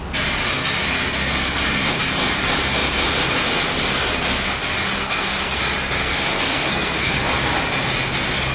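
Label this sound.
spray can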